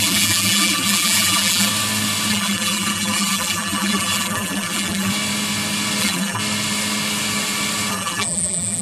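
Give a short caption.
Tractor engine and SIP disc mowers running together: a steady drone with many high whining tones over a low hum.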